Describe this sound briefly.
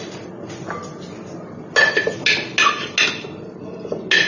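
A utensil clinking and knocking against a ceramic pickle jar and plate as salted, turmeric-soaked raw mango pieces are scooped out. About ten irregular sharp clinks.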